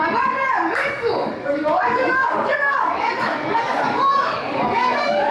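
Young footballers' voices shouting and calling out during play, several overlapping across the pitch, with a single sharp knock about half a second in.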